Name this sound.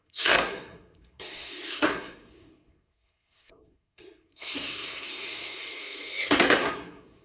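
cordless drill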